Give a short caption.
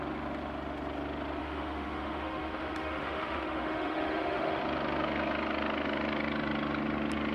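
A helicopter flying overhead, a loud steady rotor and engine drone.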